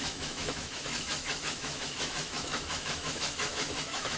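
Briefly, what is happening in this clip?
Steam-hauled passenger train running, heard from a coach window: a steady rumble with the rapid clickety-clack of the coach wheels over the rail joints.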